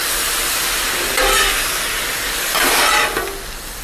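Shrimp, broccoli and rice-noodle stir-fry, just sauced, sizzling on a 36-inch Blackstone griddle's steel top while two metal spatulas toss it. There are two sharp scrapes of spatula on steel, about one and a half seconds in and again near three seconds.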